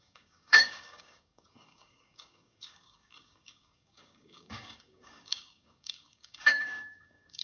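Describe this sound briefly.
Close-miked mouth sounds of eating stir-fried glass noodles and goat meat: chewing with scattered wet clicks and smacks.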